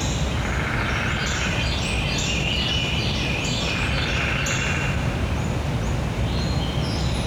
Soundscapes > Nature
Field Recording. Woods in North Georgia, United States. Birds chattering. Woodpecker. Recorded on April 7th, 2025 with iPhone 11, version 16.2 using Voice Memos application. No additional devices used in recording, no microphones, mufflers, etc. No editing, No modifications, Pure sound, Pure nature. Low rumbling white noise, distant but feint ambiance of traffic--but doesn't really take away from the relaxing vibe of the grove.